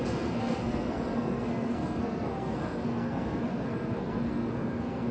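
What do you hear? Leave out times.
Shinkansen train moving slowly alongside the platform.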